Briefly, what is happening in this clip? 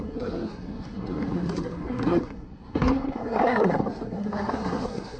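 Mountain bike rolling along a leaf-covered dirt trail, a steady rumble of tyres and trail noise.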